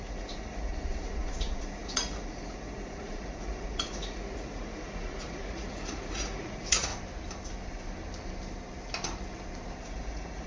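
Steel spoon clinking and scraping against a small coated kadai as leafy greens are stirred and tossed, with a few sharp clinks standing out, the loudest about seven seconds in, over a steady low background hum.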